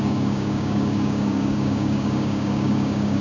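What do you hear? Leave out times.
Sea-Doo personal watercraft engine running steadily at cruising speed, with a rush of water from the hull and jet spray.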